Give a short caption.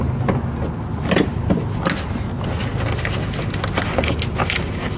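Foam door insulation being peeled off its sticky sealant bead on the inner door panel, giving irregular crackles and clicks as the glue lets go, over a steady low hum.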